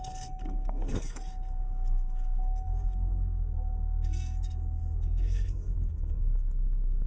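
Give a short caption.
Car cabin.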